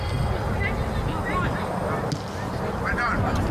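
Outdoor soccer-field ambience: faint, distant shouts from players, a low rumble on the microphone, and one sharp knock a little over two seconds in.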